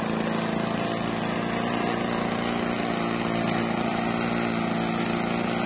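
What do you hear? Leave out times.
Radio-control aerobatic model airplane's engine being throttled.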